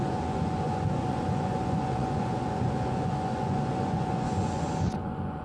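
Laser engraving machine running as its head shuttles over a wooden board: a steady rush of air with a constant mid-pitched tone. About four and a half seconds in there is a click and the higher hiss drops away.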